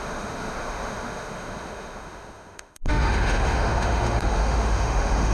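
Steady rush of water from a small waterfall on a woodland stream. After a cut about three seconds in, a louder deep rumble of wind on the microphone outdoors in the rain, with one sharp click about a second later.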